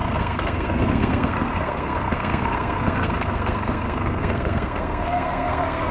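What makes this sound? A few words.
dirt bike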